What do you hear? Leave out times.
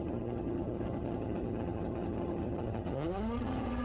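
Touring race car's engine heard from inside the cockpit at a standing start: the throttle is blipped up and down several times.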